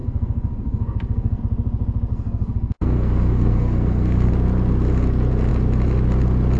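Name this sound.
motorcycle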